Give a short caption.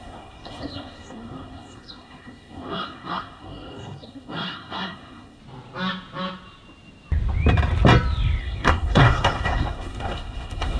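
Glass jars knocking and clinking as they are handled and set down.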